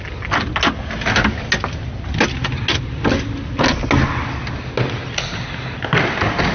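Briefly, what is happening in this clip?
Keys jangling and clicking in a front-door lock as the door is unlocked: a run of irregular sharp clicks and rattles.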